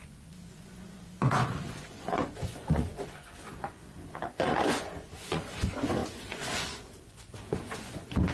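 Eclipse Ice Fishbox plastic ice-fishing box being handled and turned over: a run of hollow plastic knocks and clatters, starting about one and a half seconds in, with some bubble-wrap rustle. A sharp knock near the end is the loudest, as the box is set down on the floor.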